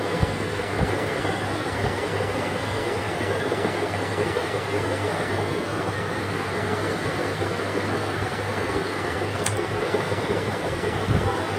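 Steady background hiss with a low hum, room noise picked up by the narrator's microphone; a brief click about nine seconds in.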